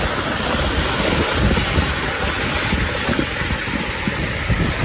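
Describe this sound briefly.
Muddy flash-flood water rushing steadily across a desert street, with wind buffeting the microphone in low, uneven rumbles.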